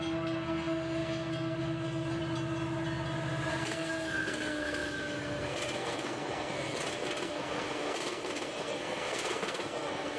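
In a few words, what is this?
train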